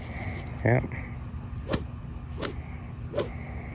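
Golf club swung one-handed down into tall grass, three short faint swishes about three quarters of a second apart as it chops through the stalks.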